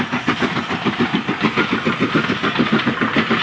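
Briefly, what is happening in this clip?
Steam train running at speed.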